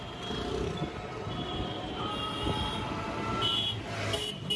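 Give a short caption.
Street traffic heard from an open rickshaw: vehicle horns tooting again and again over the running of engines and passing motorcycles.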